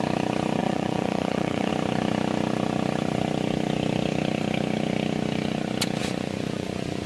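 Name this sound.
engine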